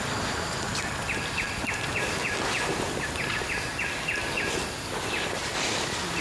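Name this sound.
animal chirping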